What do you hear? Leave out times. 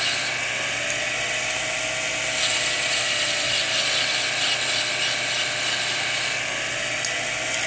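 Small jeweler's lathe running with a steady motor whine that wavers slowly in pitch, while a hand graver takes light cuts on spinning brass stock with a scratchy hiss. A few sharp clicks are heard along the way.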